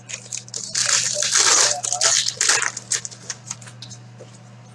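Foil wrapper of a hockey card pack crinkling and tearing as it is opened, loudest in the middle, after a single sharp tap near the start.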